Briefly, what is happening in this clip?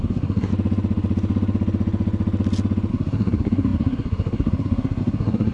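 Yamaha XT250 dual-sport motorcycle's single-cylinder engine running.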